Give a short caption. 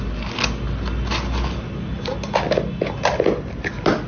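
Small metal tin and the paper cut-outs inside it being handled.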